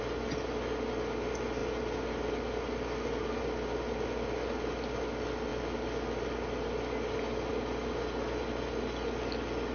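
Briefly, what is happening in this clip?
A steady machine hum with hiss, holding one even tone. A few faint clicks and a soft thump come through as the plastic figures are handled.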